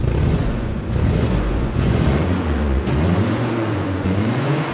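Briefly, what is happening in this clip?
1974 Toyota Celica ST's four-cylinder engine running through its small 1.5-inch exhaust and aftermarket muffler, which has a couple of small holes. It idles just after start-up.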